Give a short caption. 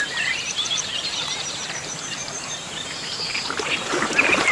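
An African elephant sloshing and splashing in a waterhole.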